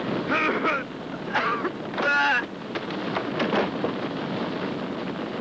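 Several short, indistinct shouts from crewmen in the first three seconds, over a steady rushing noise.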